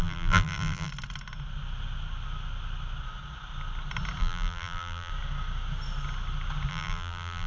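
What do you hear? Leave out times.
Heavy truck's diesel engine running steadily as the B-double eases forward with its tipper raised.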